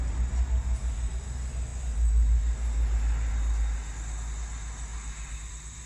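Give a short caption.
CNC laser engraving machine running while it engraves acrylic: a low rumble under a steady hiss.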